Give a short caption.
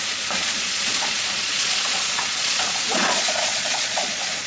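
Wiener sausages and sliced vegetables sizzling as they are stir-fried in a frying pan.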